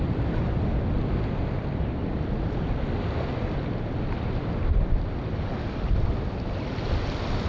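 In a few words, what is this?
ocean waves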